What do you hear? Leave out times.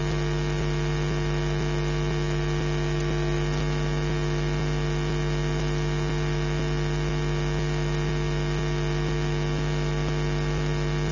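Steady electrical hum with many evenly spaced overtones under a layer of hiss, with a few faint clicks: interference on a nest webcam's audio feed, with no bird calls heard.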